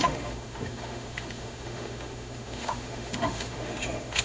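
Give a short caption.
Scattered light metallic clicks and clinks of a threaded caliper piston tool being handled against a Honda Accord's rear brake caliper, about half a dozen, irregularly spaced, a few with a short ring, over a low steady hum.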